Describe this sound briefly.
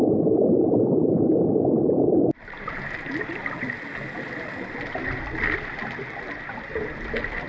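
Underwater drone's own recorded sound.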